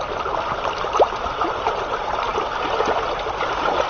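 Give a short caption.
Small rocky stream rushing and splashing over stones close by, a steady even rush of water.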